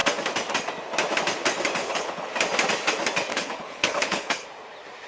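Wheels of passing Indian Railways passenger coaches clattering over rail joints, in clusters of rapid clicks about every second and a half over a running rumble. The clicking stops near the end, leaving a quieter steady rumble.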